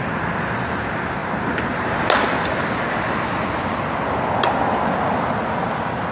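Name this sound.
softball catch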